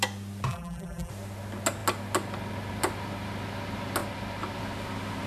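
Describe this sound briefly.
A knife slicing kumquats on a wooden cutting board.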